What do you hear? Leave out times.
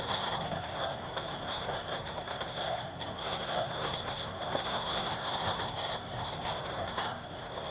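Bottle-cleaning machinery in a milk bottling plant running with a continuous dense clatter of many small irregular clicks over a steady mechanical noise.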